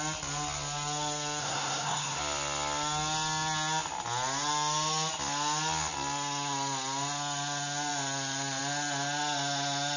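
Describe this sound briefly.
Two-stroke chainsaw cutting into a thick tree trunk. It runs at high revs throughout, and its pitch sags and climbs back again and again as the chain bites into the wood and frees up.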